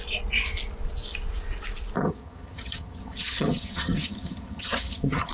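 A dog giving a few short, separate barks, about four spread over the seconds, the loudest a little past the middle.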